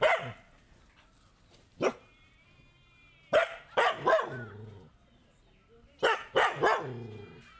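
Nadan, a Kerala native dog, barking aggressively at strangers in short runs of two or three barks, with pauses of a second or two between the runs.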